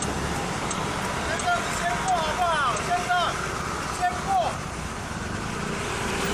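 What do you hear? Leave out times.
Motorcycle engine idling amid street traffic.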